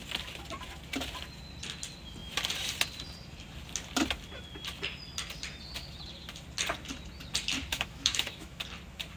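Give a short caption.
Red junglefowl rooster preening, his feathers rustling in many quick, irregular scratchy rustles, over a steady low hum.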